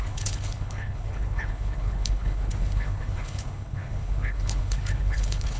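A low wind rumble on the microphone, with repeated short high bird calls and scattered light clicks over it.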